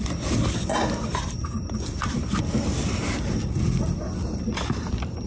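Hand-handling noise from working in a tight space around hoses and a coolant-line fitting: faint rubbing and scraping, with two sharp clicks, one about two seconds in and one near the end.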